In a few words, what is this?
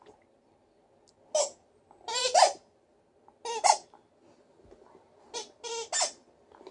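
squeaky toy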